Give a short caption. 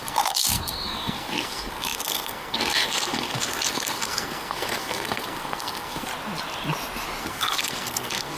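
Someone eating close to the microphone, irregular crunchy bites and chewing.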